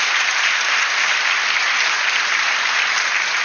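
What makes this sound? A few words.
audience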